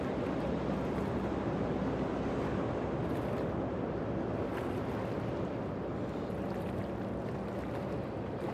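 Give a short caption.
Outboard-powered center-console boats running at speed, a steady engine drone under the rush of hull wake and spray, with wind on the microphone.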